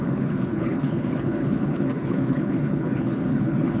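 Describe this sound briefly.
Steady cabin noise inside a Boeing 737-800 in flight, heard from a window seat by the wing: the even roar of its CFM56 engines and the air rushing past the fuselage, with a few faint steady tones above it.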